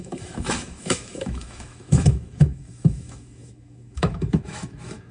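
Scattered knocks and clunks of a phone being handled and carried over to the stove, about half a dozen sharp taps with the loudest a couple of seconds in.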